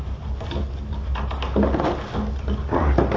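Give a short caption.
Rawhide lacing being pulled and worked loose from the back of a frame drum. Irregular rubbing and scraping of hide, with a few sharp knocks.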